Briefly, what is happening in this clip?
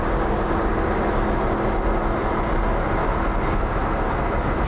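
Car engine and road noise heard from inside the cabin at highway speed.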